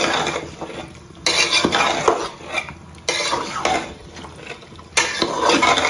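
Wooden spatula stirring and scraping chicken, beans and tomatoes frying in an aluminium pot. The stirring comes in about four long strokes with a few sharp knocks against the pot.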